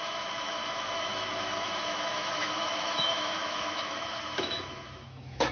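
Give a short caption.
Abrasive cut-off saw's disc grinding through a thick steel tube.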